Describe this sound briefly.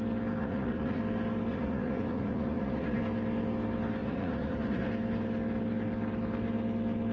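Paramotor trike's engine and propeller running in flight just after takeoff.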